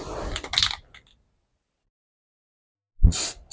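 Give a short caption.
Aerosol can of rust converter spraying in short bursts.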